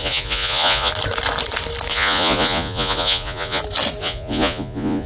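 Foil Pokémon booster pack wrapper being torn open and crinkled as the cards are pulled out. The crackling is dense for the first few seconds and thins out near the end.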